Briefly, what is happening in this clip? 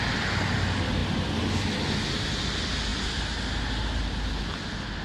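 Street traffic on wet asphalt: cars passing with tyre hiss and engine noise.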